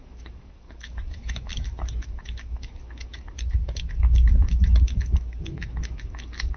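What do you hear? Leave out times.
A micro-size Chihuahua puppy eating soft pâté wet food from a plate, with quick wet licking, smacking and chewing clicks. A few dull low thumps sound along the way.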